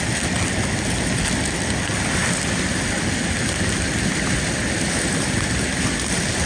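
Wood fire burning in a small folding fire-pit grill: a steady hissing rush with scattered sharp crackles and pops, and steaks sizzling on the grate over the flames.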